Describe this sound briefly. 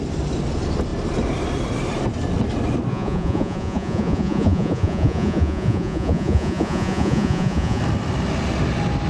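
Street traffic with a streetcar running: a steady, loud rumble, with a few brief high squeals.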